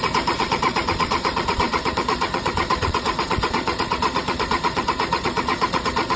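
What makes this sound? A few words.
engine cranking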